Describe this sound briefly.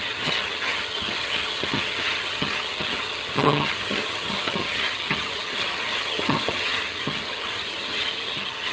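Shredded cabbage, carrot and red bell pepper sautéing in a wide metal wok: a steady sizzle.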